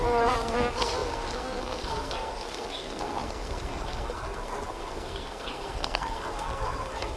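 Waterfowl calling: a wavering nasal call, under a second long, shortly after the start, and fainter short calls near the end, over a low steady rumble.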